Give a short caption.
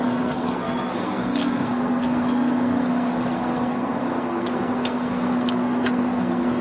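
Light metallic clicks and rattles of hand work as the mounting bolts of a new throttle body are fitted by hand, over a steady hum. The clicks are scattered.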